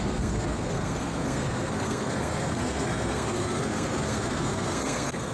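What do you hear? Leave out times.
Steady heavy rain falling.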